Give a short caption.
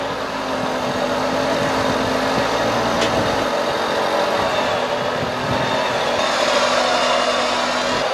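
Electric winch whirring under load as it pulls a stuck Jeep Wrangler back onto the trail, with the vehicle's engine running underneath.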